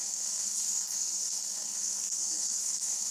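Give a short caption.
Syrniki (cottage-cheese patties) sizzling in hot oil in a frying pan: a steady hiss with scattered pops and crackles.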